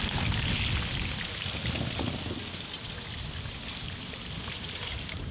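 Tuna chunks deep-frying in hot oil in a large iron wok: a dense sizzle with scattered small crackles. The sizzle drops away abruptly near the end.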